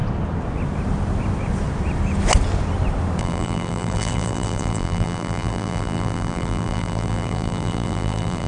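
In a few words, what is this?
golf shot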